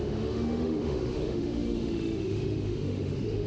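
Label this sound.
pit bike engine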